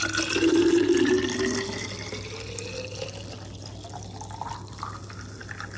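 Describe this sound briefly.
Juice poured from a pitcher into a glass bottle.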